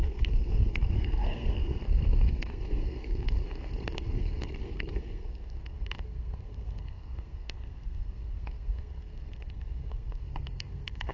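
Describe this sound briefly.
Wind buffeting a bicycle-mounted camera's microphone while riding in rain, with sharp raindrop ticks on the camera.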